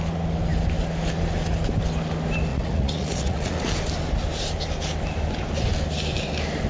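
Plastic sand pegs being pressed and knocked into hard, sandy ground, with scattered light scrapes and knocks, over a steady low hum.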